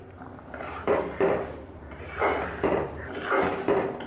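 Spatula scraping and stirring through simmering gravy in a metal wok, mixing in freshly added cornflour slurry. The strokes are irregular, roughly one every half second to a second, starting about a second in, over a low steady hum.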